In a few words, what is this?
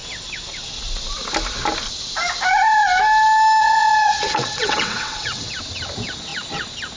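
rooster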